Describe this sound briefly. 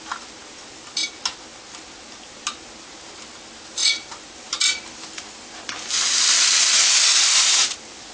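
Scattered light clicks and taps of a screwdriver working the heatsink's mounting screws.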